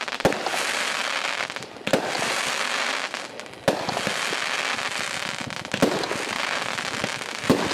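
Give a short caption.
OX503 multi-shot firework cake firing.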